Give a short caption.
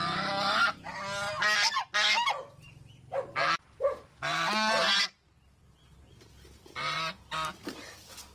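Waterfowl giving repeated loud honking calls in bouts.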